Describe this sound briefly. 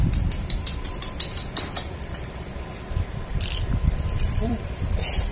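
A small plastic baby rattle being shaken.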